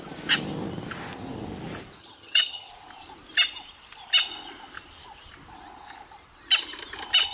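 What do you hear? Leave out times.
Birds calling in the bush: sharp chip notes repeated at irregular intervals.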